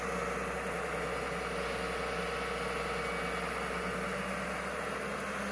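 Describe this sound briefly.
Hyundai 210 crawler excavator's diesel engine running steadily.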